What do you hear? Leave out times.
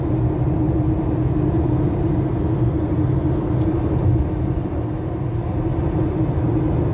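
Road and engine noise heard inside a moving car's cabin: a steady low rumble with a constant droning hum, and a few faint ticks.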